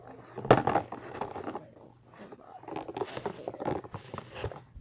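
Crinkling and rustling of material being handled close to the microphone, in two stretches with a short lull between them.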